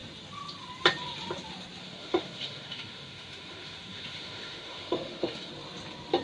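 Cubed potatoes frying in oil in a stainless steel wok, a steady sizzle, with a wooden spatula knocking against the wok several times as they are stirred; the metal rings briefly after some knocks.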